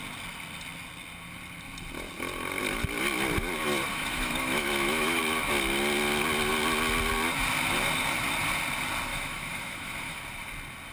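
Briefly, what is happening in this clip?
Motocross bike engine heard from the rider's helmet, revving up hard and backing off through the corners.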